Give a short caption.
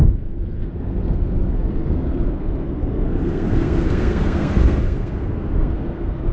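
Wind and sea noise aboard a sailing yacht under way in rough water.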